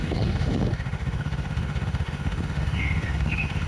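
Birds chirping over a low, steady rumble: a quick run of high, arched notes in the first second, then a few short chirps about three seconds in.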